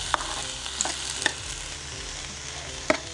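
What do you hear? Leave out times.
Spam slices and kimchi sizzling steadily in a frying pan, with several sharp clicks of metal chopsticks against the pan as the kimchi is stirred.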